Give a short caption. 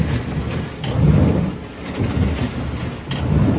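Heidelberg SBD cylinder die cutter running.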